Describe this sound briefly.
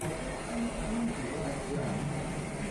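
Indistinct background voices, too faint or distant to make out.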